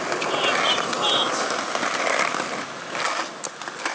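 Skateboard wheels rolling on a concrete sidewalk, a steady rolling rumble that slowly fades, with a few sharp clicks as the wheels cross pavement joints.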